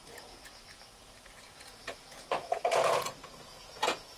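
Plastic clatter as a die-cast minicar is loaded through the roof hatch of a plastic toy car-carrier truck, about two and a half seconds in. Then two sharp plastic clicks near the end as the hatch is pressed shut.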